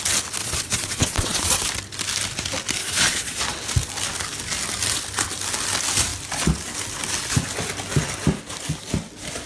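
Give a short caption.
Brown crinkled kraft-paper packing rustling and crackling continuously as hands dig through it in a cardboard box, with sharp crinkles and crackles throughout.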